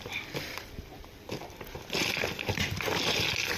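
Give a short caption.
Dry leaves and loose stones crunching and rustling irregularly under feet and hands, with sharp little crackles and clicks.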